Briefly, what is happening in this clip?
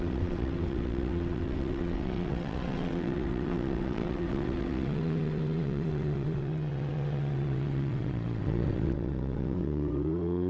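Suzuki Hayabusa inline-four engine under way, heard from the rider's seat over a steady rush of wind and road noise.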